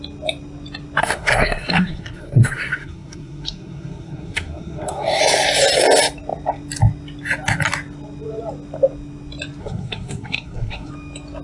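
Close-miked eating of cup noodles: two loud slurps, one at the start and one about five seconds in, with chewing and small clicks between them.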